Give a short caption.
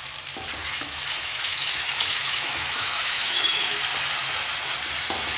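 Chopped tomatoes sizzling as they fry with onions in a metal kadai, stirred around the pan.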